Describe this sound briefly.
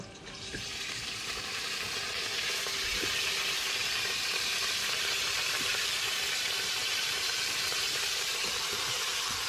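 Steady sizzling hiss from a pot cooking over a wood fire.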